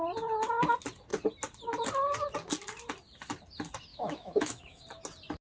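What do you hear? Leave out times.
Chickens clucking.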